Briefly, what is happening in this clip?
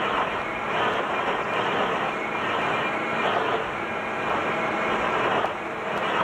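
Tractor-mounted Rotor S low-rpm stump grinder cutting into a tree stump: a steady, dense clatter of wood being chipped, with many irregular knocks, over the running tractor that drives it.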